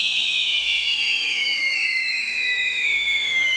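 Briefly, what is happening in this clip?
Spinning firework wheels whistling: several high whistles glide slowly down in pitch together over the steady hiss of the spark showers.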